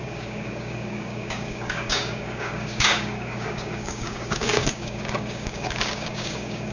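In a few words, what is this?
pull-out board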